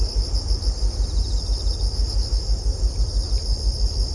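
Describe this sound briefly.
Insects chirping in a steady, high, rapidly pulsing trill over a low steady rumble.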